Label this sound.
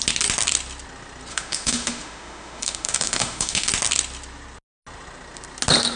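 plastic toy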